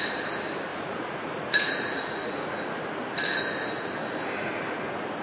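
Altar bells struck three times, about a second and a half apart, each a bright metallic ring with several high tones that fades away: the bell rung at the elevation of the chalice at Mass.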